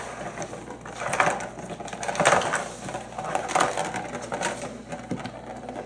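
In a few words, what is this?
cat toy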